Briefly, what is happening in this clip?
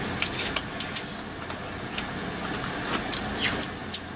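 Masking tape being pulled off the roll and torn into short strips, in a few brief rasping rips, among light clicks and taps of fingers pressing it onto the instrument cluster's plastic face.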